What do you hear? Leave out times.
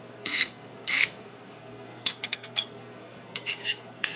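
Steel throwing-knife blade stroked against a handheld sharpening plate.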